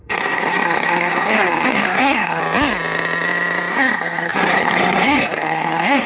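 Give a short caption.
Tamiya Nitrage's FR-32FX 5.2 cc nitro engine running at a steady high idle.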